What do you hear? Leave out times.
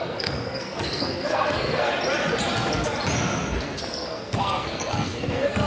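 High school basketball game in an echoing gym: a basketball dribbling, players and spectators shouting and talking.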